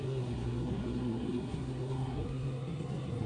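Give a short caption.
Mercedes-Benz OM906 LA six-cylinder turbodiesel of a Citaro O530 city bus, heard from the engine compartment.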